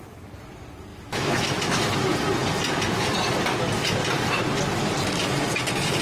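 Commercial electric meat slicer running and slicing rolled roast pork, starting suddenly about a second in: a loud, steady motor hum with many sharp clicks and scrapes from the blade and carriage.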